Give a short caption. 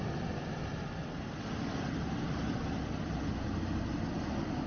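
Nissan Patrol 4x4 engine revving under load as the truck churns through deep swamp mud, the revs rising and falling again and again.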